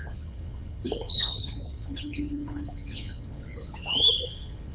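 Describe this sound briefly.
Tropical forest birds calling.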